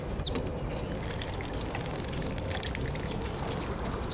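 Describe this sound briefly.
Sparrows bathing in a bird bath: splashing and wing-flapping in the water, with short, high, falling chirps now and then.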